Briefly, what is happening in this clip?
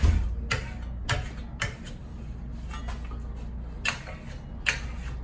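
Metal burnishing trowel stroking over wet black Venetian plaster.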